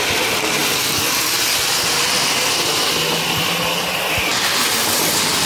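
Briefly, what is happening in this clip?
Electric model trains running on a layout's track: a steady whirr of small motors and wheels on rail.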